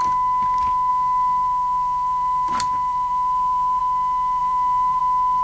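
Magpie Autoscan 5000 FM CB radio's loudspeaker giving out a steady test tone: the receiver demodulating a tone-modulated signal from a signal generator set to S9 level. One sharp click a little under three seconds in.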